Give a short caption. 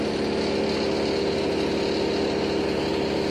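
Towable wood chipper's engine running steadily at a constant pitch, with the chipper's noisy whir on top.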